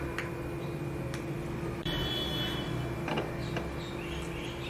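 Mustard seeds and urad dal frying in hot sesame oil for a tempering: a steady sizzle with scattered pops, the popping growing thick near the end as the mustard seeds start to splutter, the sign that the oil is hot enough and the tempering is nearly done.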